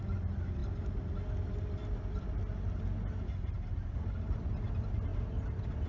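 Steady low rumble of a taxi's engine and road noise, heard from inside the cabin while driving along.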